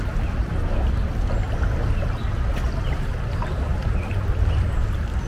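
Shallow creek water running steadily over a rocky bed, a soft even rush, with one low thump near the end.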